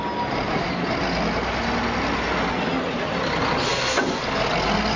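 Steady outdoor noise of road traffic and market bustle, with a brief hiss about four seconds in.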